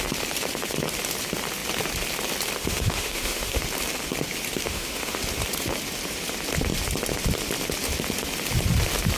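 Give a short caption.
Steady rain, dense individual raindrops striking close by over a continuous hiss.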